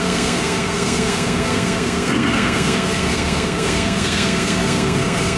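Chalk scratching on a blackboard in a run of short strokes, as in writing, over a steady background hum. One short, louder knock comes about two seconds in.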